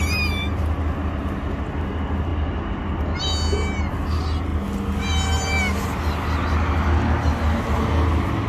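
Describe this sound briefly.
Kittens meowing.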